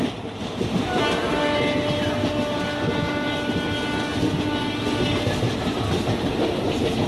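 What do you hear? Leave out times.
Passenger express train running, heard from an open coach doorway: wheels clattering over rail joints and points, with a few sharp knocks. Several steady high tones sound together over the running noise for much of the time.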